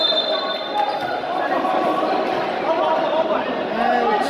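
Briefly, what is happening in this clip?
A basketball being dribbled on an indoor court, its bounces mixed with players' and onlookers' voices calling out throughout, in a large hall.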